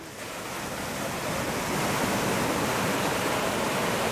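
Ocean surf washing onto a boulder-lined shore, a steady rush of waves that grows louder over the first couple of seconds and then holds.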